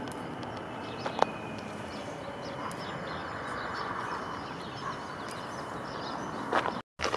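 Small birds chirping over a steady outdoor background hiss, with a single sharp click about one and a half seconds in. Near the end the sound drops out for a moment, and then a louder, uneven low rumble begins.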